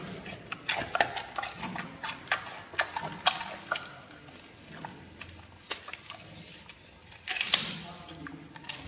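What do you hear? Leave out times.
Giant panda chewing bamboo shoots: a steady run of crisp crunches and clicks, with a few louder cracks as it bites and snaps the shoots.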